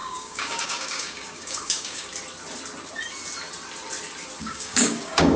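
Shower water running and splashing, with a louder burst of sound about five seconds in.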